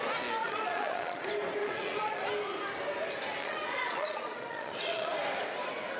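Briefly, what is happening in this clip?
A basketball dribbled again and again on a hardwood gym floor during live play, with steady crowd chatter echoing around the gymnasium.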